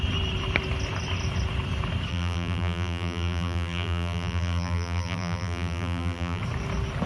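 Steady outdoor background of insects chirping in a high, pulsing drone over a low rumble, with a few faint ticks.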